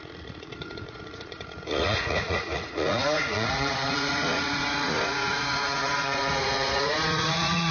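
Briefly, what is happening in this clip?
Two-stroke chainsaw felling a large fire-killed tree, its engine speed rising and falling as it works the cut.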